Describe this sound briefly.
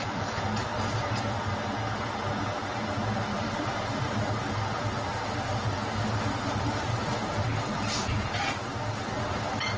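Spatula scraping and knocking intermittently in a nonstick wok of thick, cooking tomato and plum chutney.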